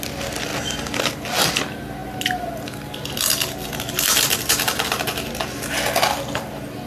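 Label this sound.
chip bag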